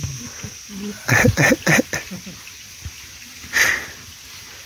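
A dog whining softly in short bouts, wanting to play, with a falling whine near the end. A few louder short breathy sounds come in around a second and a half to one and a half seconds in.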